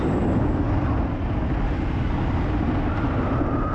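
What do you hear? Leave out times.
Apocalypse all-wooden roller coaster train running at speed along its wooden track: a loud, steady rumble and rattle of the cars.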